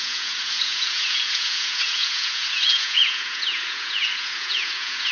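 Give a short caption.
Dawn chorus of several songbirds: many short chirps and quick sliding notes from different birds, scattered throughout over a steady hiss.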